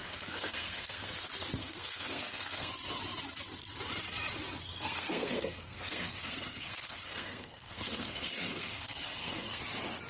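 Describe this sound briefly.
Dry grass and brush rustling and crunching as the RC crawler truck pushes through it.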